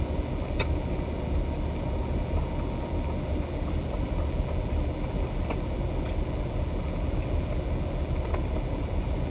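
Steady low rumble of a car idling, heard from inside the cabin, with a few faint small clicks of chewing and mouth sounds from eating chicken wings.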